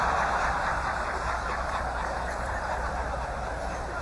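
Audience laughing and applauding in a large hall after a joke's punchline. The sound is at its fullest at the start and slowly dies away.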